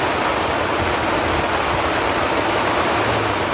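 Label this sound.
rain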